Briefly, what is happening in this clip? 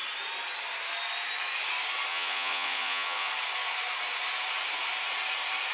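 Handheld rotary tool running at high speed against the edge of a kydex sheath, its whine wavering in pitch as the bit meets the plastic.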